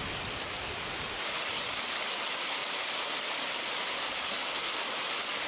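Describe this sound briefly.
A small songbird sings a fast trill of rapid high notes that run together into a buzz.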